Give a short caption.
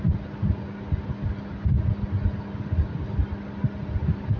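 Room noise.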